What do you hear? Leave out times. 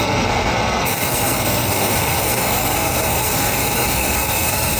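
Heat gun blowing, drying a fresh coat of sealer on tooled leather.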